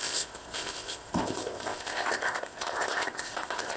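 Plastic crinkling and small hard parts clicking as hands rummage through a plastic parts organizer, with a run of quick clicks near the end.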